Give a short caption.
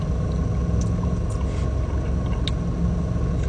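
Steady low hum of a car's interior, with a few faint clicks and smacks of someone sipping and swallowing soda from an aluminium can.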